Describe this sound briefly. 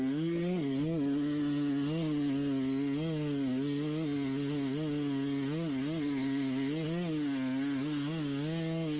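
Enduro dirt bike engine running under way, the revs rising and falling continually with the throttle.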